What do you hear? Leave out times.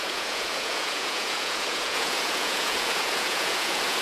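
Shallow creek flowing over rocks: a steady rush of running water.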